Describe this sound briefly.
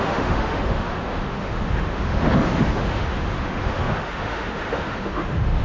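Wind and sea aboard an IMOCA 60 racing yacht under way.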